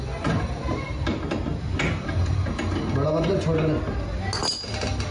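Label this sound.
metal clinks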